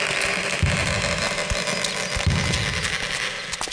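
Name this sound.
soundtrack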